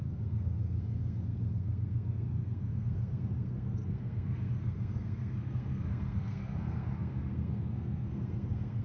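Steady low rumble of engine and tyre noise, heard from inside the cabin of a moving car.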